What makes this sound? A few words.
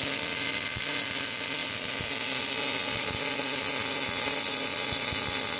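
bore welder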